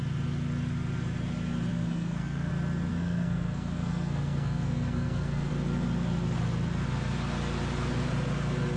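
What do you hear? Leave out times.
Lawn mower engine running steadily at an even speed.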